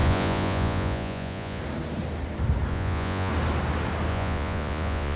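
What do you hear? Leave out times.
Sea waves washing onto a stony shore, with wind rumbling on the microphone.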